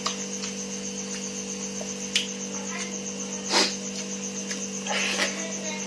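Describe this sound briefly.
Steady electrical hum under a continuous high-pitched pulsing chirr, with a few soft clicks and smacks of eating by hand from a steel plate.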